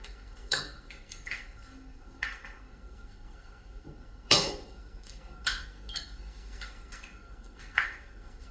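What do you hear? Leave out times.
Kitchenware handled on a worktop: a glass and crockery clinked and set down, a dozen or so sharp knocks and clinks at irregular intervals. A faint thin steady tone sits under them throughout.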